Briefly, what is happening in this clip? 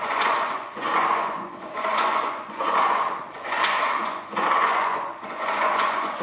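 A home-gym low-row cable and weight stack working through glute kickback reps.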